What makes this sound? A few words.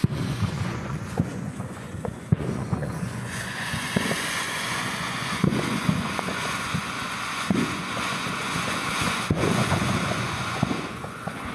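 firework fountain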